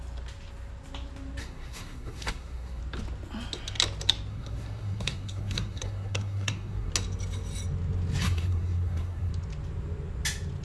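Irregular metallic clinks and taps of a hand spanner against bolts on a Yamaha LC135 motorcycle engine, over a steady low rumble.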